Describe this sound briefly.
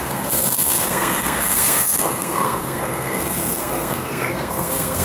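A bite and chewing of grilled beef large intestine (daechang), with small clicks, over a steady low hiss from the charcoal grill.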